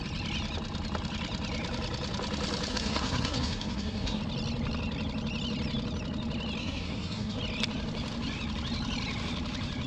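Small outboard motor on a skiff running steadily at trolling speed, with a constant low hum.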